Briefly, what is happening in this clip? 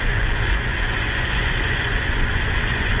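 Steady rush of wind on the microphone and tyre noise on a wet road from a motorcycle at road speed, with the engine's low hum underneath.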